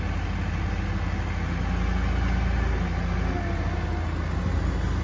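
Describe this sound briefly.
Case 1840 skid steer loader's diesel engine running steadily while the loader arms are raised and lowered, the engine note shifting a little as the hydraulics take load.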